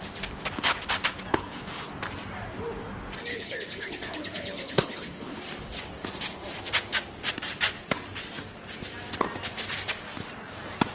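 Tennis ball knocks from racket strikes and bounces on the court, sharp single knocks at irregular intervals, the loudest about four and a half seconds in, with footsteps and shoe scuffs between them.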